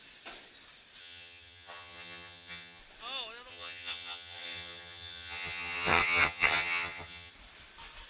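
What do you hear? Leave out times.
Bowling-alley sounds.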